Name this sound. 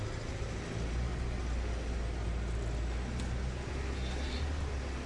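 all-terrain vehicle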